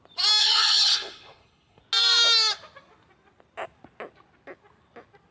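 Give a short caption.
Young lambs bleating.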